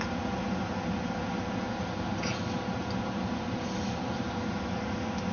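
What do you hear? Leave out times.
Steady mechanical hum with a constant tone over an even hiss, with a few faint ticks.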